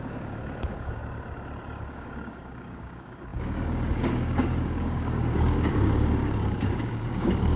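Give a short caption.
Kubota M6040SU tractor's diesel engine running steadily as it pushes brush and soil with its front blade.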